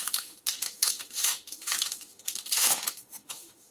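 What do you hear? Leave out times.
Trading cards and their pack being handled.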